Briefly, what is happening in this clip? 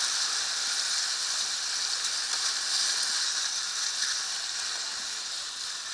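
Whitewater rapids rushing and splashing around a kayak.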